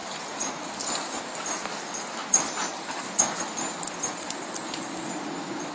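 A dog mouthing and chewing a stick among dead leaves: faint rustling with scattered small cracks and clicks, the sharpest about two and a half seconds in and again just under three and a half seconds in.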